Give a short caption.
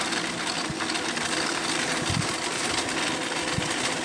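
Aostirmotor S17 electric bike under way: the hub motor whines steadily over tyre and road noise. A few sharp knocks from bumps cut through.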